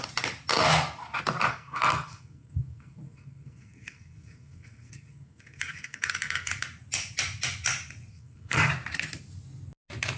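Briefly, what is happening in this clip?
Hollow plastic toy fruit and vegetable pieces clattering against each other and a plastic basket as they are picked up and handled, in several short bursts of clicks and knocks with quiet between.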